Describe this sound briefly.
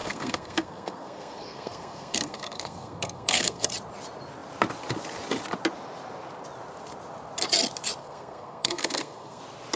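Steel bricklaying trowel scraping and knocking against wet mortar in short, irregular strokes as mortar is scooped from a tub and spread along the bed of the brickwork.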